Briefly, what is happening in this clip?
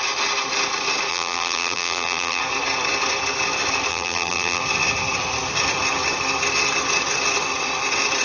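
Greenworks 80V cordless brushless tiller running, its electric motor whining steadily as the tines churn through soil and thick tree roots.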